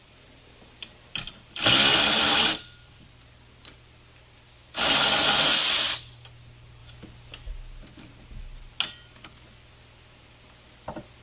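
Cordless electric ratchet running in two bursts of about a second each, a few seconds apart, undoing a nut on the windshield wiper linkage. Light metal clicks and knocks follow.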